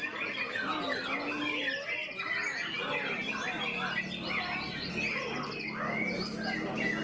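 White-rumped shama singing a fast, varied stream of whistles, warbles and harsh squawks, overlapped by other songbirds and voices. A low steady hum comes in about halfway.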